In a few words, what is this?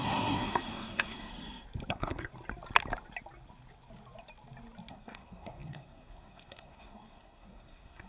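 scuba bubbles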